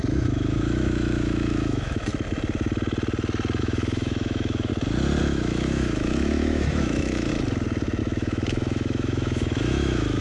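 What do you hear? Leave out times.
Dirt bike engine running and revving up and down as it rides a snowy trail.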